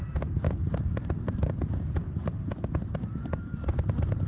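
Aerial fireworks display: a rapid barrage of shell bursts and crackling bangs, several a second, over a continuous low rumble.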